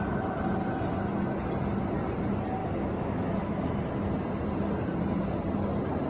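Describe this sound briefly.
Steady ambient hum of a vast crowd of worshippers in the open courtyard around the Kaaba, a diffuse murmur with no clear voice, heard in the hush between the imam's amplified calls.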